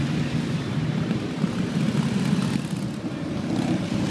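Several motorcycles riding past one after another, their engines running steadily.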